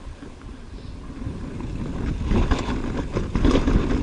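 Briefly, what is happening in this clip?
Mountain bike riding fast down a dirt singletrack: wind buffets the camera microphone and the tyres rumble on the trail.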